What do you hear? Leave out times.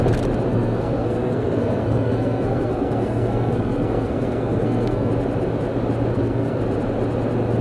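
Steady road and engine noise inside a moving car on the freeway: a low, even hum under tyre rush.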